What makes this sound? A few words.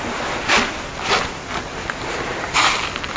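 footsteps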